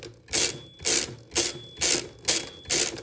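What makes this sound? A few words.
calculator bell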